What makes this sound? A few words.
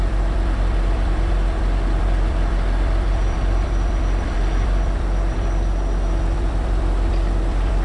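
machine hum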